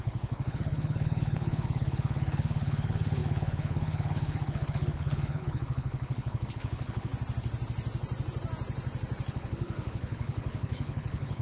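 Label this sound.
motorcycle engine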